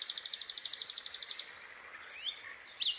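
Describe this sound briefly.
A nightingale singing.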